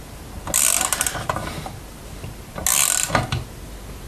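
Ratchet wrench clicking in two short runs, about a second in and again near three seconds, as it winds the draw bolt of an 18.6 mm screw-type chassis punch cutting through 1.5 mm steel sheet.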